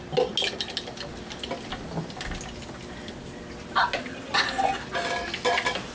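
Glass and plastic drinkware clinking and tapping as a drink is poured from a marble-stoppered glass soda bottle into a plastic cup. Scattered sharp clicks, one louder clink about half a second in, and a quicker run of clinks in the second half.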